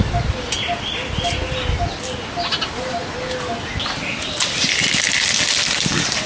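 A bay leaf and whole spices sizzling in hot oil in a kadai, starting about four and a half seconds in and the loudest sound. Before it, a quiet rural background with a faint animal call repeating about twice a second.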